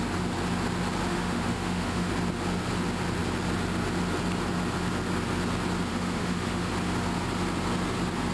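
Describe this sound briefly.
Steady low drone of an MBTA commuter train's diesel locomotive idling while the train stands still, with a constant hum underneath.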